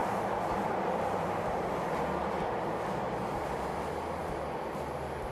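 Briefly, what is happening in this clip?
Cabin noise of a moving Rinkai Line electric commuter train, heard from inside the carriage.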